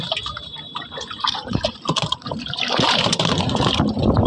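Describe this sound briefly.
Shallow pond water splashing and sloshing with scattered wet slaps as live fish are grabbed out of a net by hand and dropped into a basin.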